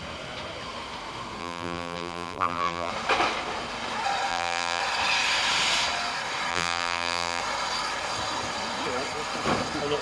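Steam tank locomotive with steam hissing steadily, strongest around the middle. Voices of bystanders come in about three seconds in and again near the end.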